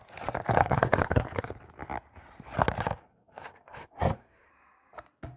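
Cardboard parcel box being torn open: tape and flaps ripping and cardboard crunching for about three seconds, then a few lighter handling noises and one sharp click a little after three and a half seconds in.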